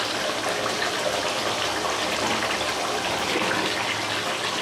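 Thick chicken curry gravy simmering and bubbling in a pot on the stove, a steady watery hiss with a few faint pops.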